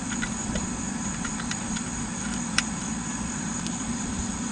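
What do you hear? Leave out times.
Steady high-pitched insect trilling with a low steady hum under it, broken by scattered small metallic clicks and taps from hands fitting parts into a tractor's rear axle brake housing.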